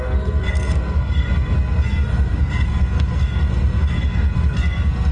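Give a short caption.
Diesel freight locomotive running with a steady, deep throbbing rumble as it nears and passes, sounding its multi-note air horn.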